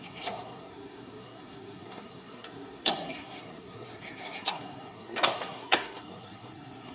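Gym equipment in use: about five sharp clicks and knocks at uneven intervals, the loudest near the middle, over a faint steady high-pitched whine.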